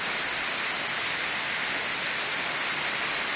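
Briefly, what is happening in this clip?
Waterfall pouring into a plunge pool between narrow rock walls: a loud, steady rush of falling water.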